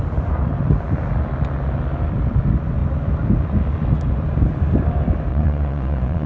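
Steady low rumble of a boat's engine running underway.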